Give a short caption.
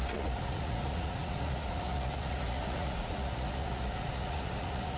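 Steady hum of running CNC router workshop machinery, with a constant mid-pitched tone and a low rumble.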